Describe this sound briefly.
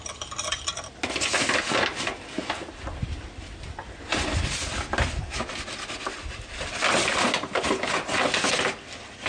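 A metal spoon stirring yeast and sugar in warm water in a ceramic bowl, tapping and clinking against the bowl in quick ticks.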